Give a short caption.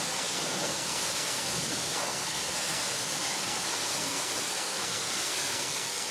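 Several high-pressure washer wands spraying water against a John Deere 9670 STS combine's body and tyres: a steady loud hiss of spray.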